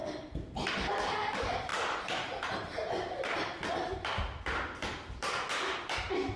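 Toy swords striking each other in a quick fight: a rapid string of sharp thwacks, about two a second.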